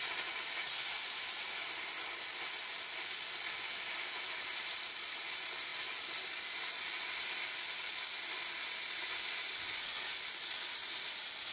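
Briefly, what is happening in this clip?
Small 110-volt plasma cutter cutting through a metal plate about an eighth of an inch thick.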